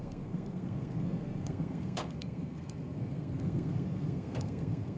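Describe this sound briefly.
Thunder rumbling through steady rain.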